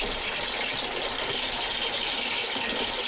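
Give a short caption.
Whole peeled potatoes deep-frying in hot oil in a wide steel pan.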